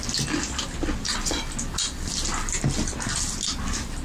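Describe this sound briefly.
Mouth and hand sounds of two people eating rice and chicken curry with their fingers: wet chewing, lip smacks and the squish of rice being mixed by hand.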